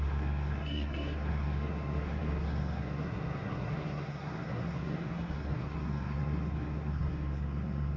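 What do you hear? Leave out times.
Diesel engine of a rubber-tracked Caterpillar Challenger tractor running steadily as it drives.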